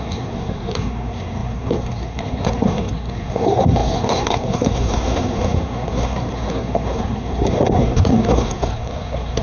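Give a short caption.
Kittens' claws scratching and batting at a bamboo blind and a rope basket during play.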